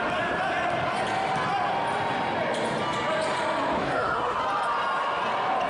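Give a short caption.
A basketball dribbled and bounced on an indoor court during play, over steady, overlapping chatter and calls from players and spectators, echoing in a large sports hall.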